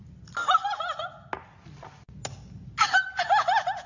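A woman giggling in two short, high-pitched bursts, with a couple of sharp clicks between them.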